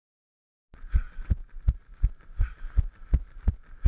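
A runner's footfalls on grass, heard as dull, evenly spaced thumps through a body-worn camera, about three a second. They start about a second in, after dead silence.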